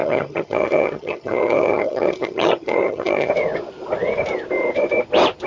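CNC router's stepper motors whining through a series of rapid gantry moves, sped up four times, so that each move comes out as a short rising-and-falling chirp, with sharp clicks between them.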